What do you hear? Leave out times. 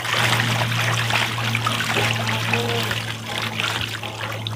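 Water trickling and splashing in a fish-farm tank, over a low steady hum.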